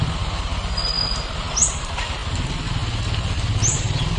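Garden sprinkler jets on a PVC pipe line spraying water, a faint hiss under a low, steady rumble. A bird gives a short, high rising chirp twice.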